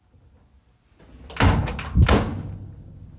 Sound effects > Objects / House appliances
Dryer Door Open & Close
Household dryer door being opened and closed.